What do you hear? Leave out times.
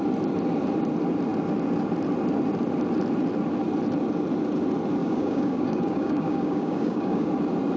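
Inside the cabin of a Boeing jetliner climbing after takeoff, the engines and airflow make a steady rushing noise. Constant hum tones run over it, and the level stays the same throughout.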